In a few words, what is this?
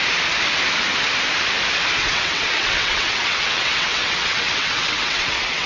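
rain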